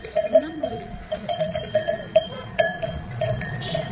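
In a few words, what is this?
cowbell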